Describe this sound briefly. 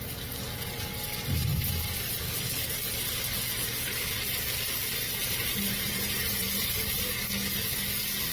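Crab rangoons deep-frying in hot oil in a cast iron skillet: a hissing sizzle that builds and grows louder after they go into the oil.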